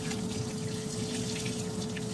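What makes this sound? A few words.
water tap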